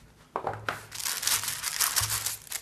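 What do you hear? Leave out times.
Packaging being opened and unwrapped by hand.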